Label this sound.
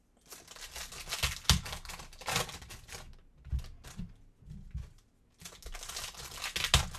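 foil wrapper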